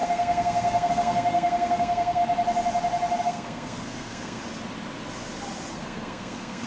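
A train door buzzer sounds in a rapid, even pulse for nearly four seconds while the doors of a stopped Hokuso 9100-series train open, then cuts off. The steady hum of the standing train remains.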